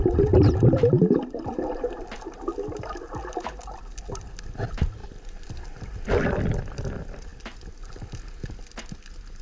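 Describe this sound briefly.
Water gurgling and sloshing.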